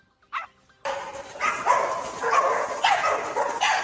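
Dogs barking about twice a second over splashing water as they play in a swimming pool. The barking and splashing start suddenly about a second in, after a nearly quiet second with one short sound.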